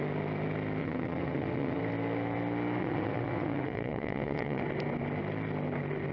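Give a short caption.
Race car engine heard from inside the cockpit, running hard at speed.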